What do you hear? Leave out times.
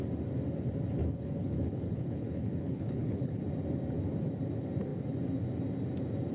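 Steady, low cabin noise inside a jet airliner in flight: the engines running and the airflow past the fuselage, heard through the cabin shortly after takeoff as the plane climbs over the city.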